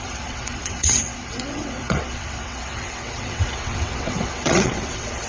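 A few sharp clacks and clinks on a hard tabletop as metal scissors are set down and cut paper is handled. The two loudest come about half a second in and about four seconds in, with two lighter ones between.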